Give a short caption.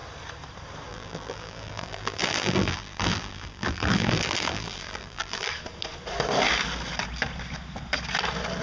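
Skateboard wheels rolling on concrete, broken by many sharp clacks and impacts as the board is popped, lands and hits the wooden ramps and box.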